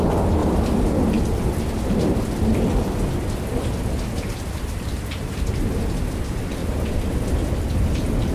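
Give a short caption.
Steady rain falling, with many individual drops ticking close to the microphones and a low rumble underneath.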